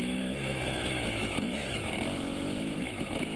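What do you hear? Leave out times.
KTM 300 EXC Sixdays two-stroke enduro engine under way, its revs rising and falling over and over as the throttle is worked.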